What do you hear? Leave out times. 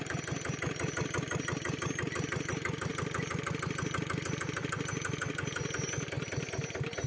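Kubota ER65-1 single-cylinder stationary engine running steadily at slow revs with an even beat.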